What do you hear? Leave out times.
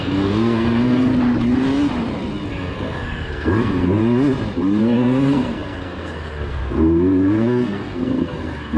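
Dirt bike engine revving up and down over and over, climbing in pitch through the gears and backing off between bursts of throttle.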